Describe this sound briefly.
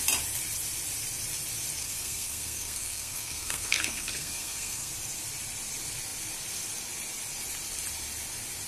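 Wet ground masala paste of onion, tomato, ginger, garlic and spices hitting hot oil in a kadai.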